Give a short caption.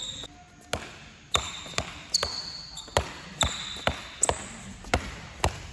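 Basketball dribbled on a plastic tile gym floor, each bounce echoing in a large hall. A few single bounces come first.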